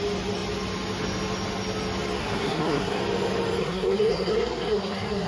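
Fiber laser cutting machine running: a steady noisy hum with a high whine that drifts slowly up and down in pitch.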